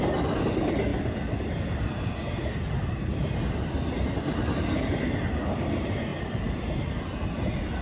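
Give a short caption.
Florida East Coast Railway intermodal freight train rolling steadily past: double-stack container well cars and trailer flatcars rumbling and clattering over the rails, with faint high wheel squeal.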